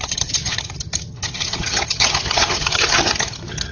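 Foil trading-card pack wrapper being torn open and crinkled by hand: a dense run of sharp crackles and crinkles.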